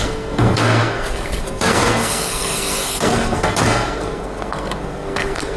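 Aerosol fat spray hissing in short bursts onto metal baking trays. The trays knock and clatter several times as they are handled and set down on a stainless steel worktop.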